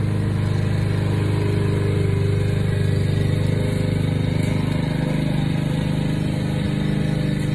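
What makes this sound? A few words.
lawn mower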